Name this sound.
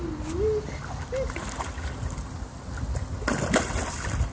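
humming, splash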